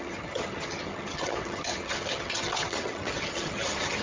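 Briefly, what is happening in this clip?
Hands opening and rummaging in a cardboard Cracker Jack box: irregular crinkles, crackles and clicks of the cardboard and paper packaging as it is torn open and searched for the prize.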